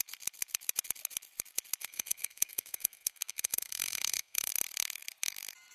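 Large knife chopping fast through a crumbly bubble bar onto a cutting board: a rapid run of crisp chops and crunching, thickest about three and a half seconds in, which stops suddenly near the end, leaving faint hiss.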